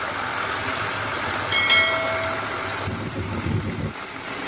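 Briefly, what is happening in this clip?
Ketchup sizzling in hot oil in a frying pan.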